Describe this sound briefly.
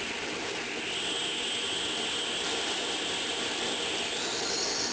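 Hago siphon oil burner firing, a steady roar from its flame.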